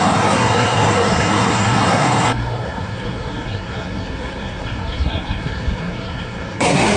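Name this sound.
river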